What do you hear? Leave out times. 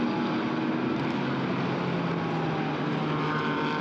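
Several sports cars driving on a race circuit, their engines overlapping and rising and falling in pitch as they pass one after another.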